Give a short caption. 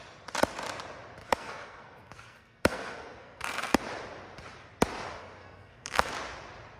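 Aerial fireworks going off in quick succession.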